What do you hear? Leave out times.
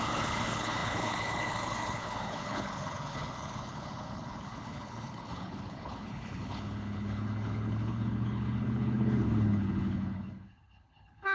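Budd rail diesel car running close by.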